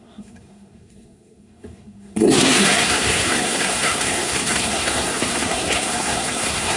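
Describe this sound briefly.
Toilet flushing.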